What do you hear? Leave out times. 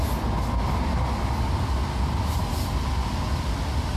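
SNCB classic electric multiple unit running on the line: a steady low rumble with groups of sharp clicks from the wheels and track.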